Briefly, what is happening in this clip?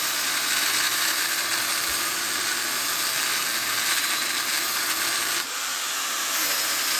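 Small angle grinder with an abrasive disc cutting into a rusty steel I-beam: a steady, high-pitched grinding hiss of disc on steel, dipping briefly a few times as the load eases.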